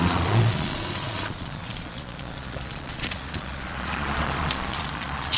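Car wash pressure wand spraying with a steady hiss that cuts off suddenly about a second in, over a low machine hum. After that, scattered light clicks.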